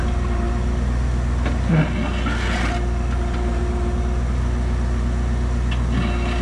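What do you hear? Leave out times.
Cat 301.7 CR mini excavator's diesel engine running steadily while digging, heard from the operator's seat, with a whine that comes and goes as the controls are worked and occasional knocks from the bucket in the ground.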